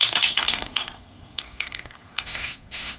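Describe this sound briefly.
Aerosol can of gold metallic spray paint.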